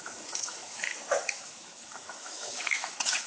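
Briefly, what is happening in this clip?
Curry simmering in an aluminium pot, with scattered small bubbling pops and crackles.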